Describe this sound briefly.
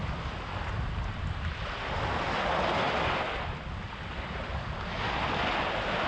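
Small waves breaking and washing up a sandy shore.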